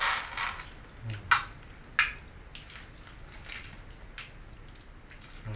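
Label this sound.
food handling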